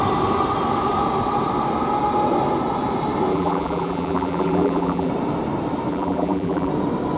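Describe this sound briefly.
Electric multiple-unit train moving off.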